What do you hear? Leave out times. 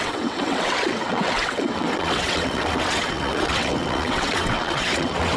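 Shallow rocky stream rushing over stones, a steady loud watery hiss.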